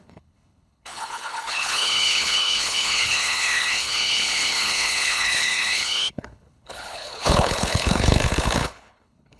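Cordless impact driver driving screws through the sled's plywood fence into a glued-on block. It runs with a steady whine for about five seconds, dipping slightly in pitch midway, then stops abruptly. After a short pause a second run breaks into rapid hammering, the impact mechanism working against the screw's resistance.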